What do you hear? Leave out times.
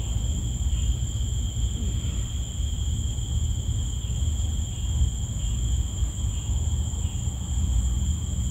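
A steady chorus of night-singing insects, heard as a continuous high-pitched trill with no breaks, over a faint low rumble.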